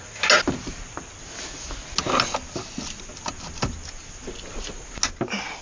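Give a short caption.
Scattered metallic clicks and knocks of tractor three-point hitch parts being handled.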